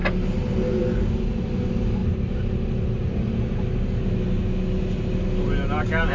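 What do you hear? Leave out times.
Volvo EC380E excavator's diesel engine running steadily under load, heard from inside the cab, with a few short knocks.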